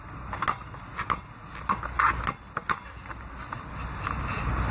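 Basketball being dribbled on asphalt: a run of sharp bounces, about two a second, that stops about three seconds in.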